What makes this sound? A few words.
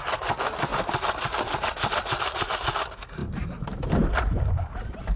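toy blaster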